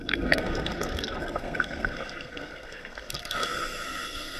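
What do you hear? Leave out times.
Scuba diver breathing underwater through a regulator.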